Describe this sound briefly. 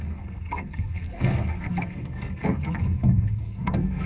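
Challenger sailing trimaran under way: a steady low rumble of water rushing along the hull, mixed with wind on the microphone.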